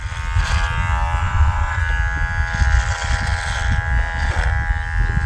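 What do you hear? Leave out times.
A small motor starts and runs with a steady buzz over a low rumble.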